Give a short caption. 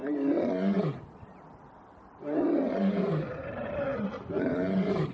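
Male lion roaring: three calls, each falling in pitch.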